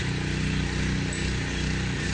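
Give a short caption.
A motor vehicle engine running steadily at one even pitch, a low hum.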